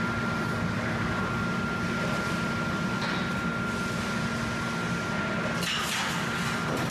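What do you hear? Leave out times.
Automatic fence panel mesh welding machine running: a steady hum with a thin steady whine.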